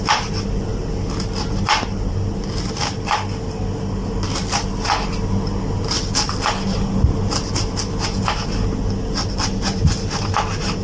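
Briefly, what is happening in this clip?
Chef's knife slicing red cabbage on a wooden cutting board: short crisp crunches and knocks of the blade on the board.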